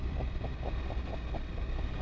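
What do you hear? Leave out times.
Motorcycle on the move: steady low engine rumble mixed with wind noise on the microphone.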